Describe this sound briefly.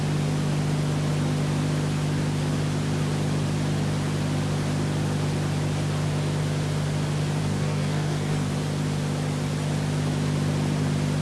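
Steady hiss with a constant low hum and nothing else: the noise floor of an old silent film copied from videotape, carrying no recorded sound of its own.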